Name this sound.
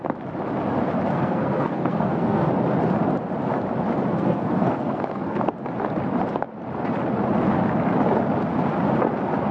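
rain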